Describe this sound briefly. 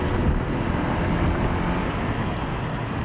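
Honda Click 160 scooter's single-cylinder engine running while riding, under steady wind rush on the bike-mounted microphone.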